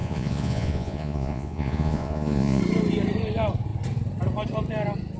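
An engine running steadily close by, with people's voices calling out over it in the second half.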